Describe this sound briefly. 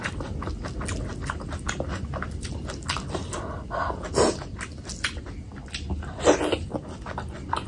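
Close-miked chewing and biting of a mouthful of fatty pork belly curry with rice: a steady run of quick wet clicks and smacks.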